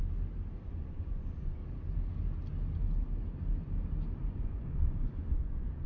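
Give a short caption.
Steady low rumble of a car's engine and tyres on the road, heard from inside the car.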